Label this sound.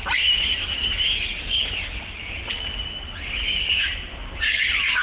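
monkey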